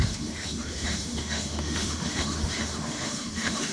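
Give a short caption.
Wooden spatula stirring semolina in hot ghee in a steel karahi.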